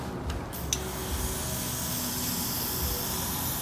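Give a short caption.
Airbrush spraying ink.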